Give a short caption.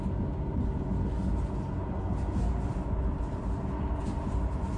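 tpc electric railcar running along the track, heard from the driver's cab: a continuous rumble of wheels on rail under a steady motor whine, with occasional short clicks.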